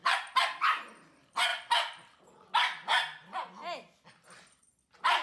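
Small dogs barking at each other as they squabble: short, sharp, high-pitched barks, mostly in quick pairs, with a few sliding yelps about halfway through.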